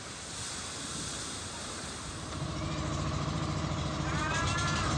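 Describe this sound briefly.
Water rushing and wind noise on a moving boat.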